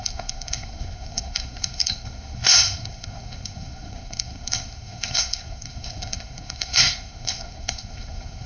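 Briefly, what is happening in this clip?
Wood logs burning in a fireplace, crackling with scattered sharp pops over a faint low rumble.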